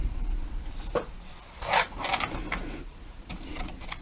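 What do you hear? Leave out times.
Pages of a paperback sticker activity book being turned and handled: soft paper rustles and brushing in several short spells.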